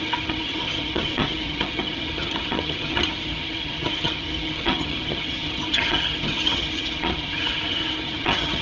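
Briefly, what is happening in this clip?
Hands fitting vinyl tubing to the water pump's outlet fitting in a PC water-cooling loop.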